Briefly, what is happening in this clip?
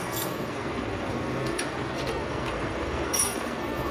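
Light clicks and clinks of a plastic bicycle pedal and metal crank arm being handled during assembly.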